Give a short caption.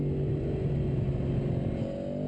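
Aprilia Tuono V4R's V4 engine heard from on board while riding. Its pitch climbs and falls again and again as the bike accelerates, shifts and rolls off into the bends.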